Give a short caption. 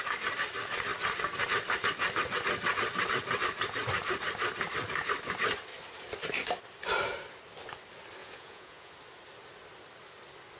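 Flat wooden board pushed quickly back and forth over another board, rolling a tight cotton-and-wood-ash fire roll between them: a rapid, rhythmic wood-on-wood rubbing. The friction is heating the roll toward smouldering.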